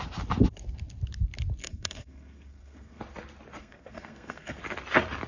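Close handling of a unicycle tyre and a small metal patch: a quick run of clicks and rubs for about two seconds. Then a few faint crunches of a mountain unicycle's knobby tyre rolling over rock and gravel on a steep dirt trail.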